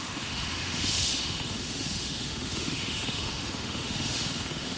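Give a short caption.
STAT MedEvac Airbus H135 twin-turbine medical helicopter running on the ground.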